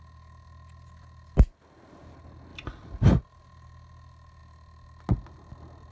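Several short, sharp clicks and knocks, the loudest about a second in, and a brief rushing puff near the middle, over a faint steady high whine and low hum. The click a little over four and a half seconds in is a pocket lighter being struck.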